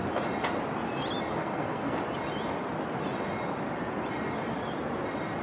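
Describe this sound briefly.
Indian Pacific stainless-steel passenger carriages rolling slowly past, a steady noise of wheels on rail, with small birds chirping briefly now and then.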